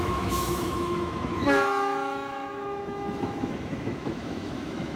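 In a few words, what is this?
train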